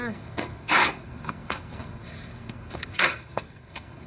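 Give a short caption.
Skateboard clacking on concrete during 360 shove-it attempts.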